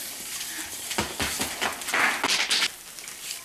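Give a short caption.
Footsteps in flip-flops and sandals slapping on a hard tile floor: a few scattered slaps.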